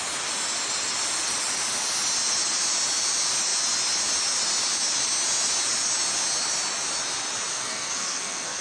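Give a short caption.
Steady roar of the Blang Kolam waterfall, a drop of about 50 metres.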